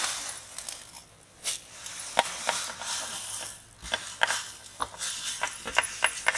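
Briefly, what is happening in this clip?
Dry vermicelli strands rustling and clicking as they are swept by hand off a plastic tray and dropped into an aluminium pot of hot water, with many small sharp ticks over a dry rustle.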